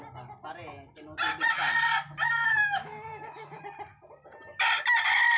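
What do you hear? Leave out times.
Gamefowl roosters crowing.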